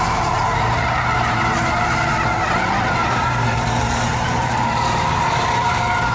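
Stunt cars and a show truck drifting, tyres squealing over steadily running engines.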